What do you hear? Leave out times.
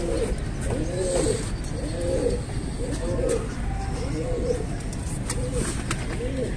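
Pigeon cooing.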